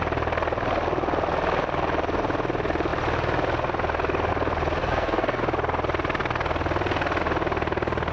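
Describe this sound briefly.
Bell Boeing MV-22 Osprey tiltrotor running steadily, its twin turboshaft engines and big proprotors giving a constant low beat under a broad rushing whine.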